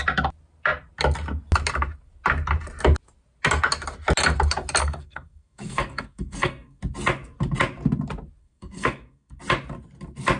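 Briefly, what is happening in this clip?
Kitchen knife slicing through zucchini and onion onto a wooden cutting board.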